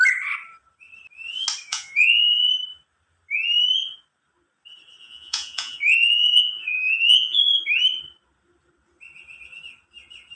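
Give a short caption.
White-rumped shama singing.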